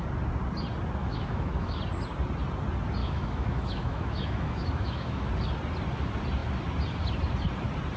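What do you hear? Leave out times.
Canada goose goslings peeping.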